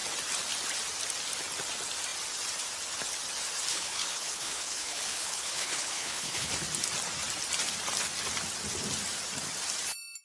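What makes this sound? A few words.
thunderstorm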